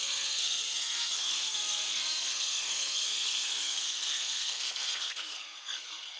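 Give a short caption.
Angle grinder with a toothed wood-cutting disc, running in a sliding guide jig and cutting through a plywood board.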